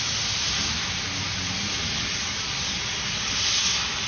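CNC profile cutting machine's torch cutting through steel plate: a steady hiss that swells louder and brighter for a moment near the end.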